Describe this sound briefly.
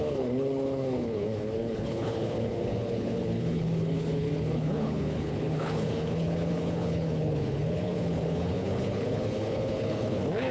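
Sport bike engine revved up and down repeatedly under throttle during wheelie stunts.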